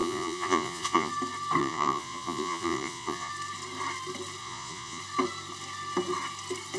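Spatula stirring and scraping through onion, garlic and ginger frying in oil in a wok, with a sizzle underneath and irregular clacks of the spatula against the pan.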